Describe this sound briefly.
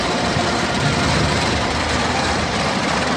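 Roller coaster chain lift running as a loaded train climbs the lift hill: a steady mechanical clatter.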